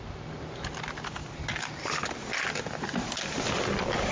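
Handling noise from a moving camera: a few light clicks and knocks with some rustling. The strongest knock comes about two and a half seconds in.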